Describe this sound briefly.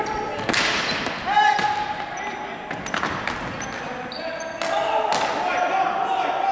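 Ball hockey play in a gymnasium: the ball and sticks clack sharply and repeatedly on the hardwood floor, over players' drawn-out shouts and calls and short squeaks of sneakers, all echoing in the hall.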